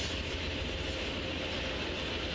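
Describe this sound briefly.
Passenger train rolling past on the far tracks over a steady low rumble, its wheels clicking rapidly over the rail joints.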